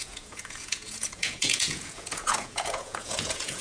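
Small plastic draw balls being twisted open, with a quick run of sharp clicks about one and a half seconds in, and folded paper slips rustling as they are pulled out and unfolded.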